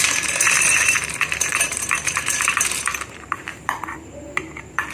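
Roasted split peanuts pouring into a stainless steel mixer-grinder jar, a dense rattle of nuts striking the steel that stops about three seconds in. A few single clicks follow.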